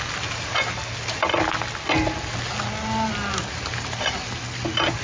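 Four-way cross lug wrench clinking and knocking on the wheel's lug nuts as they are tightened by hand, with a sharp metal clank about two seconds in.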